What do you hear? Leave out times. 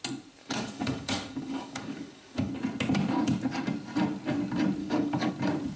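A few sharp clicks as small metal parts are handled.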